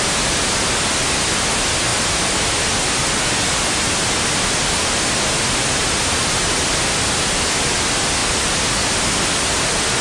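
Loud, steady static hiss, an even white-noise rush with no pauses and no other sound heard through it.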